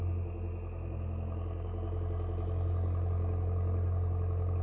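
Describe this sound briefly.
Abarth 595 Competizione's turbocharged four-cylinder idling high and steady after a cold start, through the stock Record Monza exhaust.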